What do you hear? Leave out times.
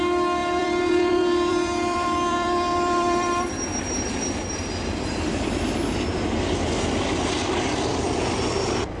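Diesel locomotive's air horn sounding a chord in a series of blasts.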